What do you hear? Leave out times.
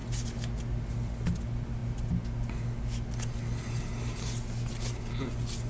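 Baseball trading cards being flipped and slid one behind another in the hands: a run of soft flicks and short papery slides, heard over a steady low hum.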